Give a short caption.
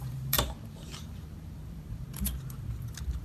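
Small plastic LEGO pieces clicking as they are snapped together and handled against a hard tabletop.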